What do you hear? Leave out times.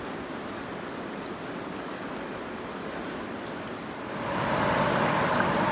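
Mountain river water rushing steadily over rocks.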